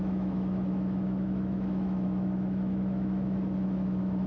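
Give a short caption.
Tractor-driven forage blower running steadily while filling the silo with chopped alfalfa.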